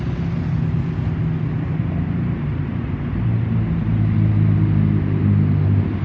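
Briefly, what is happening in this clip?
Distant rumble of a Boeing 737-800's CFM56 jet engines passing high overhead, blended with road traffic noise.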